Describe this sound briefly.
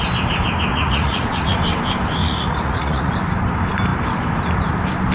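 Small songbirds chirping and trilling over and over, over a steady low background hum.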